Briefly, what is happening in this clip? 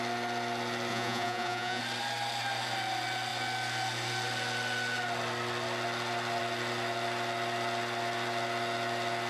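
Magnetic drill boring through the steel of a tractor bucket, its motor whining steadily under load.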